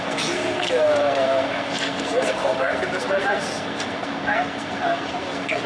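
Indistinct voices of people talking at a distance, in short snatches, over a steady hum, with a few light clicks.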